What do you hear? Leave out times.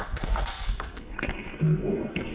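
Table tennis rally at fast pace: the celluloid-type ball clicking sharply off the bats and the table in quick succession.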